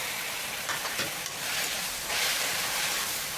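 Chopped onions, green chillies and just-added tomatoes sizzling in hot oil in a metal kadai, a steady sizzle as they are stirred. A slotted metal ladle clicks and scrapes against the pan a few times about a second in.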